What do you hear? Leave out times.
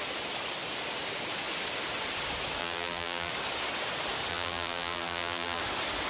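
Waterfall pouring over rocks into a pool.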